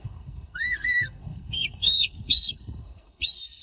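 Herding whistle commands to a working sheepdog: a wavering two-part note about a second in, three short arched chirps, then one long steady high whistle near the end.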